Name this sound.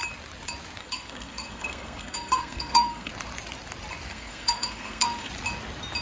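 cowbell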